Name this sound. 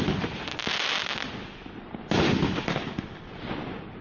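fireworks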